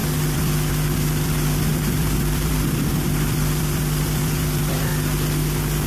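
Steady background hiss with a low electrical hum, and a faint brief rustle about two and a half seconds in; no speech.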